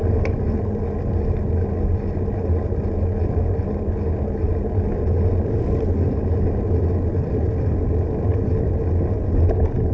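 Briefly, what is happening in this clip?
Bicycle ride recorded on a bike-mounted action camera: a steady rush of wind on the microphone and rolling rumble from the bike on a paved path.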